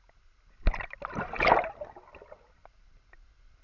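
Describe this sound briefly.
Water splashing and gurgling around a camera dipped under the surface as a large perch is held and let go.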